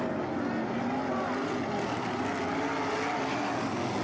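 Several winged sprint car engines running hard together in a race. Their overlapping engine notes waver up and down as the cars lap the dirt oval.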